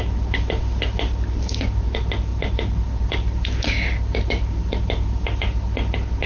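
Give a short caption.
Close-miked ASMR mouth sounds.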